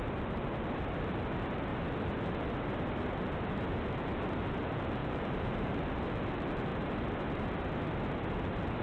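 Loud, steady hiss of radio static on an analog FPV video receiver's audio channel, the sign that the drone's video signal has been lost.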